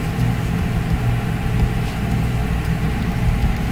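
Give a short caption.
Steady low background hum.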